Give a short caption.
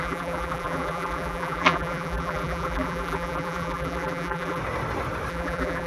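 Engine of a crane truck running steadily while it lifts a crate.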